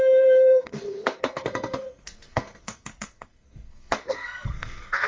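A woman's high, squeaky voice holds a sung note for about a second and cuts off. A string of sharp clicks and taps follows, likely from the foil balloon being handled, then a few short squeaky vocal sounds near the end.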